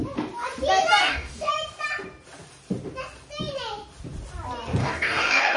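Children's and adults' voices chattering and calling out over one another.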